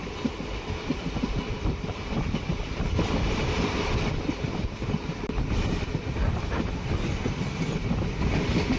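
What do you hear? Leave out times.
Passenger train running at speed, heard from an open coach doorway: a steady loud rumble of the wheels on the rails with rushing air.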